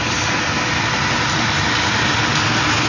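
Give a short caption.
LSA-swapped Chevrolet Caprice Brougham's supercharged 6.2-litre V8 running at low speed as the car rolls slowly by, getting steadily louder as it comes closer.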